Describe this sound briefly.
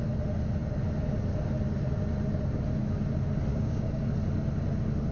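Class 14 diesel-hydraulic locomotive's Paxman Ventura engine running steadily under way.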